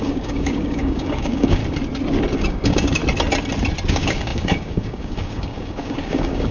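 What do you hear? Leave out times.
Old 26-inch Specialized hardtail mountain bike ridden over rough, leaf-covered singletrack: the chain slaps against the frame and loose parts rattle, with frequent sharp clacks over the steady noise of the tyres rolling through dry fallen leaves.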